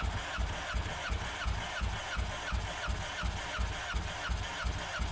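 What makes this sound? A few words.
engine cranking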